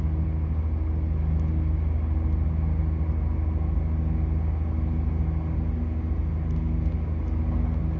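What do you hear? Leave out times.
Interior running noise of a diesel passenger train: a steady low drone of engine and wheels on rails.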